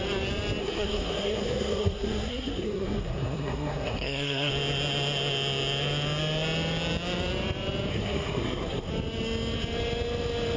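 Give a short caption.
IAME X30 two-stroke kart engine at racing speed, heard from on board. Its pitch falls as the driver lifts for the corners and climbs again on the throttle, several times over.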